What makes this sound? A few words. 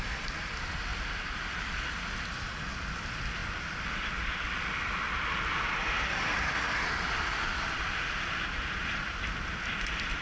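wind noise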